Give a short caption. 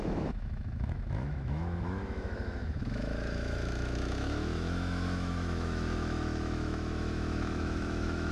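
ATV engine running under throttle.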